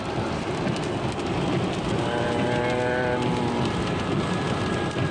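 Steady rain and wet-road tyre noise inside a car driving at highway speed in the rain. A drawn-out voice sounds briefly about one and a half to two and a half seconds in.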